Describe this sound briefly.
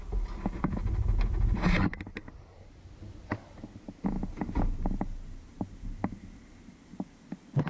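Handling noise on the camera as it is gripped and repositioned.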